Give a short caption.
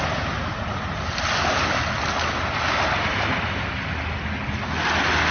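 Small waves washing onto a sandy shore.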